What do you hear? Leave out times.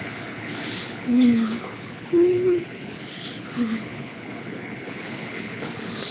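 Steady machinery-like background noise with a faint, constant whine.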